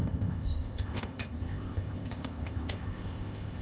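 Steady low rumble of street traffic, with several sharp clinks of metal wire roasting racks being handled in a plastic tub about a second in and again between two and three seconds in.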